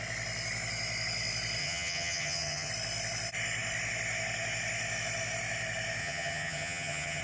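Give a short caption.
Nebulizer compressor running steadily, a motor hum with a hiss of air as it aerosolises medication into the face mask for a breathing treatment.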